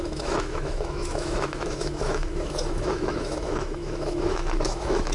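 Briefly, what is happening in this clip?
Close-up eating of fluffy, snow-like ice: a metal spoon scraping into the heap and crisp, crackling crunches as it is bitten and chewed, in many small irregular clicks.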